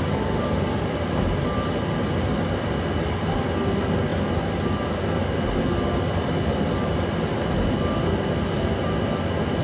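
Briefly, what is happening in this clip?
Steady low rumbling background noise with a faint hum, unchanging throughout.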